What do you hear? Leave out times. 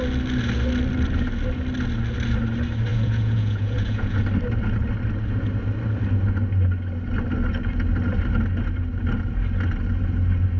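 Joyner 1100 Sand Viper sand rail's engine running under load as it drives over sand dunes, heard from on board, its revs rising and falling the whole way.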